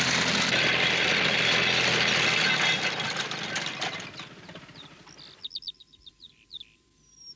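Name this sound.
tractor engine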